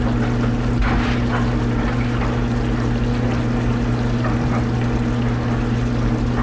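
Creamy garlic sauce with linguine simmering in a cast iron skillet on low heat, with faint bubbling over a steady low hum, and a small tap about half a second in.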